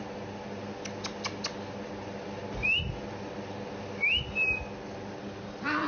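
A person whistles three short calls, each rising and then held briefly, to call German shepherd puppies. They come after a quick run of four clicks, and a brief voice-like sound comes just before the last whistle.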